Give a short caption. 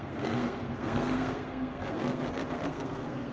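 Monster truck engines running loud and revving repeatedly, a continuous heavy engine sound with many short sharp bursts on top.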